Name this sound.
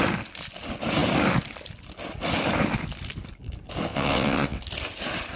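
ice cubes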